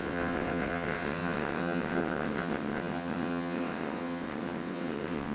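Steady outdoor city-street noise with a traffic-like rumble, and a few faint clicks about two and a half seconds in.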